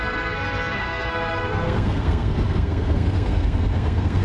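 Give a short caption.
Freight train rolling past close by: a steady low rumble of diesel locomotives and cars on the rails.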